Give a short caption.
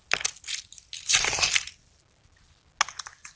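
Hands handling a ball of dark, husk-flecked bait dough on a woven plastic sack: faint crackling rustles and soft squishes in short spells.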